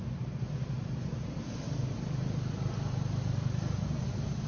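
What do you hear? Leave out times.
Steady low motor hum over outdoor background noise.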